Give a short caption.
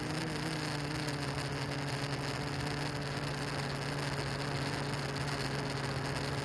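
DJI quadcopter's electric motors and propellers humming in flight, picked up by its onboard camera.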